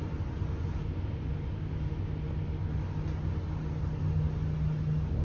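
Truck engine idling: a steady low hum. Near the end it gives way to louder engine noise.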